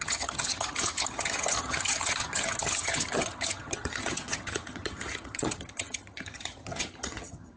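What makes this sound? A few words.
plastic wrap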